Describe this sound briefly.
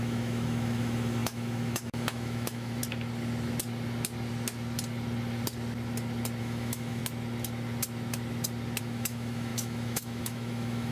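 A hand hammer strikes a steel knife blade on a steel-post anvil.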